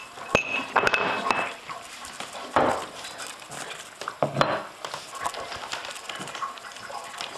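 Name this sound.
kittens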